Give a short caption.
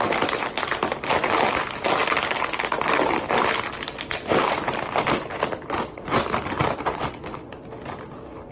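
A plastic potato chip bag crinkling loudly as it is handled and pulled apart at the seal.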